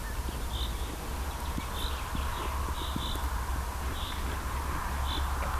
hoscheid, sheeps on a meadow
Two sheeps eating grass on a meadow. The birds in the distant trees, the drone of the traffic coming in and out with the mellow wind movements. Recorded in early spring in the early evening time.
Hoscheid, Schafe auf einer Wiese
Zwei Schafe essen Gras auf einer Wiese. Die Vögel in den fernen Bäumen, das Dröhnen des Verkehrs kommt und geht mit den sanften Windbewegungen. Aufgenommen im Frühjahr am frühen Abend.
Hoscheid, moutons dans une prairie
Deux moutons broutant de l’herbe sur une prairie. Les oiseaux dans les arbres dans le lointain, le bourdonnement du trafic entrant et sortant avec les doux mouvements du vent. Enregistré au début du printemps, en début de soirée.
Projekt - Klangraum Our - topographic field recordings, sound sculptures and social ambiences
2 June 2011, ~16:00